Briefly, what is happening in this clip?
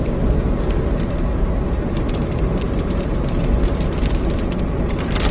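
Steady road and engine noise inside a Volkswagen car driving at about 100 km/h in heavy rain, with raindrops striking the windshield and body as many small, scattered ticks.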